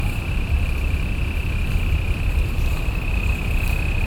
Taipei Botanical Garden, Taiwan - In the Park
in the park, Sony PCM D50 + Soundman OKM II